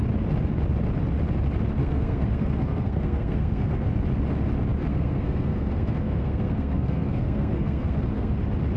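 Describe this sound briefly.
Road vehicle on the move: a steady low engine hum and road rumble.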